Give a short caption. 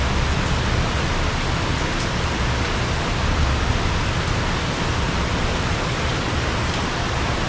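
Steady summer rain pouring on leafy forest, a constant even hiss.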